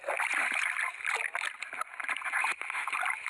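Seawater splashing and churning around a GoPro camera as it goes under and breaks the surface, a dense wash of water noise full of small crackles and knocks.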